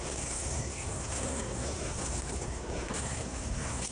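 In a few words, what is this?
footsteps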